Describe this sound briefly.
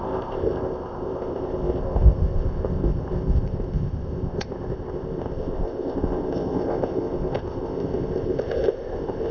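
Wind buffeting the microphone of a shoulder-mounted action camera while riding through the streets.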